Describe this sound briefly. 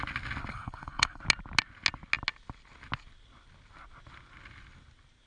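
Hands scrubbing shampoo lather into a standard poodle puppy's soaked curly coat.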